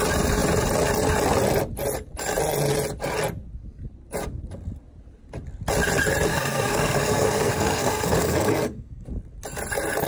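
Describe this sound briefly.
Cordless drill spinning a large hole saw through a boat deck, the saw teeth grinding and rasping as they cut.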